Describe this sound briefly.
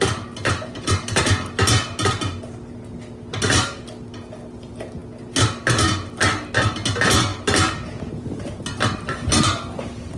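Standard poodle eating from a stainless steel bowl in a wrought-iron stand: irregular clinks and knocks of the metal bowl as she eats, coming in clusters.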